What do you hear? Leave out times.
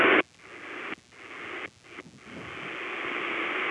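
Hiss and static from a CS-106 AM pocket receiver on a channel with no clear station.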